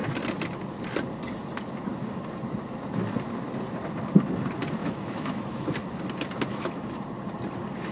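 Cabin noise of an off-road vehicle crawling over a rough dirt trail: a low steady rumble with many scattered light clicks and rattles from the body and interior, and one sharper knock a little past halfway.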